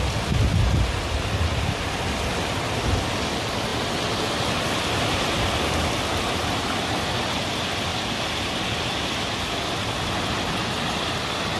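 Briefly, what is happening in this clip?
Heavy rain pouring down steadily, a dense even hiss.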